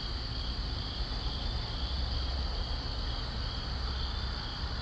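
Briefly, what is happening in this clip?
Crickets in a night chorus: one trilling steadily and another chirping in quick even pulses.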